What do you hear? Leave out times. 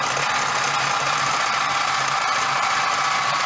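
Food processor motor running steadily, its blade churning flour and liquid as it begins mixing bread dough. A constant low hum sits under a louder whirring noise.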